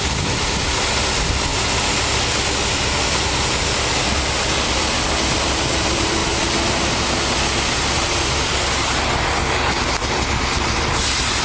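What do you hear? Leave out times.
Pressure washer running, its wand spraying a steady high-pressure stream of water onto pavement, with a steady low hum underneath.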